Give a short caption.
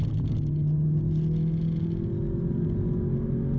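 2.0-litre turbocharged four-cylinder TFSI engine of an Audi A1 40 TFSI at full throttle, heard from inside the cabin, accelerating from about 30 to nearly 200 km/h. Its pitch climbs through each gear and drops back at the quick upshifts of the six-speed S tronic dual-clutch gearbox, from first gear up to fourth.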